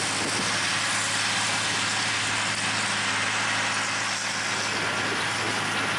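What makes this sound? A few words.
tractor engine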